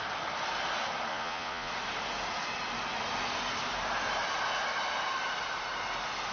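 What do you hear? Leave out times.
Container freight train hauled by an HHLA class 386 Vectron electric locomotive passing close by.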